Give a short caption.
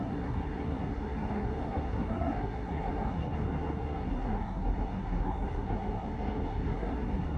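Cabin noise of a Korail commuter electric train running.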